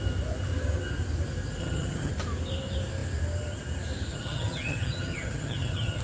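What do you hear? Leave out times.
Outdoor forest ambience: a steady high insect drone and a low rumble.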